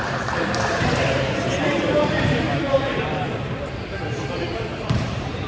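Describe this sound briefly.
Indoor volleyball match in an echoing sports hall: players calling out and shouting, and a volleyball bouncing and being struck.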